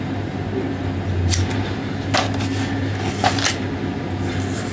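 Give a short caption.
Hand-held clothing tag gun being worked and handled: scattered sharp plastic clicks and snaps at irregular intervals, over a steady low hum.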